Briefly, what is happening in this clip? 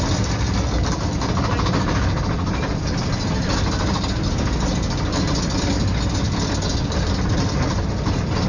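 Steep-slope monorail car's drive unit running steadily as the car climbs a steep grade on its single rail, an even mechanical sound with no change in pace.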